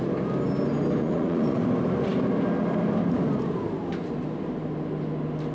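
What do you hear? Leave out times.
2016 Gillig Advantage low-floor bus's Cummins ISL9 diesel and Allison B400R automatic transmission running in service. The whine rises and falls with speed.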